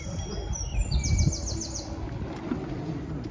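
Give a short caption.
Small songbirds singing: high, quick chirps and short rapid trills, over a low background rumble.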